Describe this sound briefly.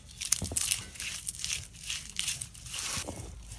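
Stone roller of an ammi (flat grinding stone) knocking and scraping on the slab as pepper, cumin and garlic are ground into a masala paste.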